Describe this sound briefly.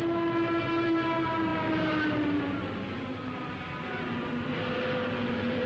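Air-attack battle sound: a sustained whine that slowly drops in pitch over steady rumbling.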